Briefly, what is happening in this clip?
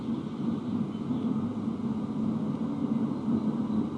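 Low, steady background rumble with no speech.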